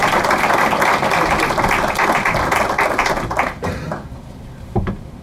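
Audience applauding, a dense run of many hands clapping that fades out about two-thirds of the way through. Afterwards there are a couple of faint knocks.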